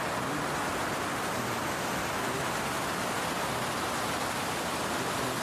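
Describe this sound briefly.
Water pouring over a low river dam, a steady, unbroken rush of falling water.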